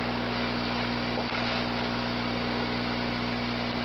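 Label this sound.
electrical hum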